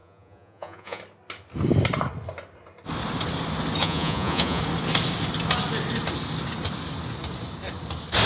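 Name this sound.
ambient noise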